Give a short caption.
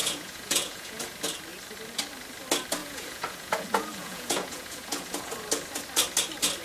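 Watercolour brush dabbing paint onto paper to put in autumn leaves.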